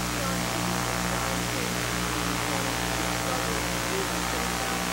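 Dead audio on a failed live broadcast feed: only a faint, steady electrical hum with hiss, and no voice from the reporter coming through.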